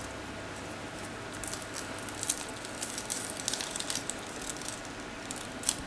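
Clear acrylic chassis plates being handled and shifted against each other: light clicks and scrapes scattered over a steady hiss.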